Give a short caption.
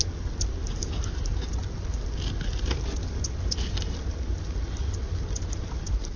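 Water running and spattering onto a plastic fish-cleaning table, with scattered short scraping and clicking strokes as a knife scrapes the scales off a porgy.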